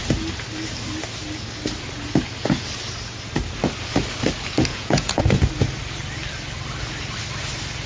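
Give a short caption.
Repeated sharp knocks.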